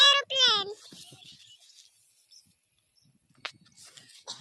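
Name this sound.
voice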